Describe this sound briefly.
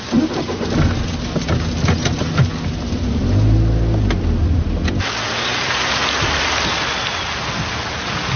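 Low engine rumble inside a car with a few sharp knocks.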